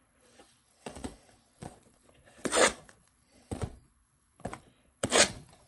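Trading-card blaster boxes being cut and torn open: a run of short, separate rips, about eight in all, with a longer one near the end.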